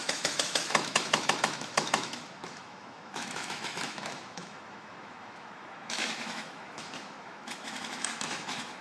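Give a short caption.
Paintball markers firing in rapid strings of shots: several separate bursts with pauses between them.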